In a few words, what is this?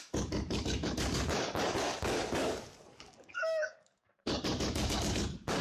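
fireworks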